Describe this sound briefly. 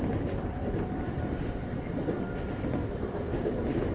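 Running noise inside a Toei 5300 series commuter train car at speed: a steady rumble of wheels on rail, with occasional short clacks over the track.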